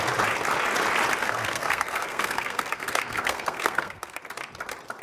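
Audience applauding: dense clapping that thins out about three and a half seconds in to a few scattered claps and dies away.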